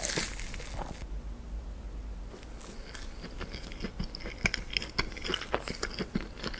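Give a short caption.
Close-miked chewing of a mouthful of soft chocolate layer cake: irregular wet mouth clicks and smacks.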